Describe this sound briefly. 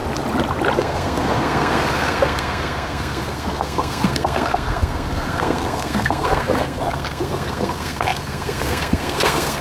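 Folding sea kayak paddled in to a pebble beach: paddle strokes and water lapping at the hull with small knocks.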